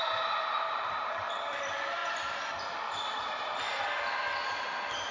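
Basketball being dribbled on a hardwood sports hall court, low bounces about two to three times a second, with players' shoes squeaking sharply on the floor.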